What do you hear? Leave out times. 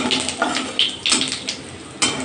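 Whole spices crackling and sputtering in hot oil in a kadai as they are tempered.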